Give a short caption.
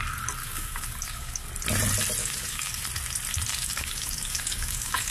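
Sliced onions sizzling as they are dropped by hand into hot cooking oil in a metal pot.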